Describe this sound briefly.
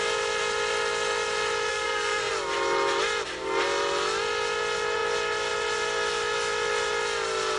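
Steam locomotive 614, a 4-8-4, blowing its whistle in one long blast of several tones sounding together.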